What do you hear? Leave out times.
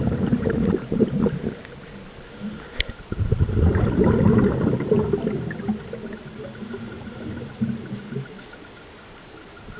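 Scuba diver's exhaled bubbles from the regulator, heard underwater.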